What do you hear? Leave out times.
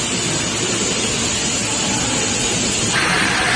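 CNC router gantry travelling back to its machine zero point under its axis drive motors, a steady hissing whir.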